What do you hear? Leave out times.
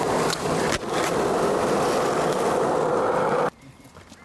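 Skateboard wheels rolling hard over concrete in a loud, steady rumble, broken by sharp clacks and pops of the board during tricks and landings.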